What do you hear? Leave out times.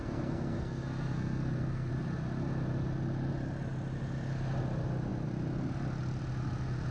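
ATV engine running steadily at trail-riding speed, its hum rising and falling slightly in pitch.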